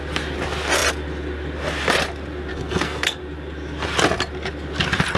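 Plastic storage drawers being pulled open and pushed shut, with a series of short scrapes and rattles from the drawers and their contents, over a steady low hum.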